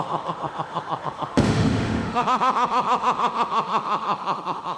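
A sudden loud stage-effect blast about one and a half seconds in, as smoke bursts out onto the stage. Before and after it runs a rapid pulsing, shuddering sound of several beats a second.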